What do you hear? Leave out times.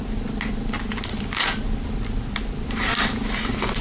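Knife blade clicking and scraping along the edge of a plastic CD jewel case as it slits the shrink-wrap, in scattered sharp clicks.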